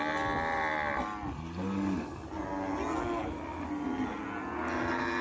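Cattle mooing: several long, drawn-out moos, the loudest at the start and another near the end.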